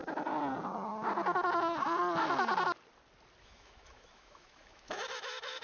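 King penguins trumpeting: a loud warbling call whose pitch swoops up and down, cut off suddenly about three seconds in. After a quieter stretch, a gentoo penguin starts a braying call with a fast, even pulse near the end.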